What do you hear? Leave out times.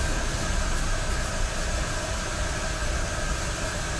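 Bamboo tea whisk whisking matcha in a ceramic tea bowl, over the steady simmer of the iron tea kettle on the sunken hearth.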